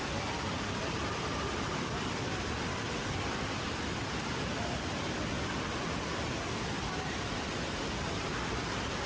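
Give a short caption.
Steady rushing noise of an indoor water park pool hall: running and lapping water filling the hall, with faint voices under it.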